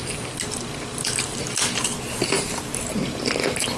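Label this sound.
chips chewing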